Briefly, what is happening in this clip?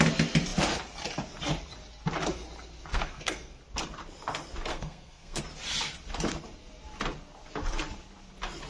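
Footsteps on a littered carpet floor and wooden doors being pushed open in an empty building.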